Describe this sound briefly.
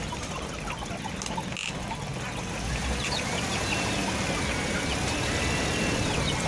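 Huina RC excavator's small electric motors running as the arm and bucket move.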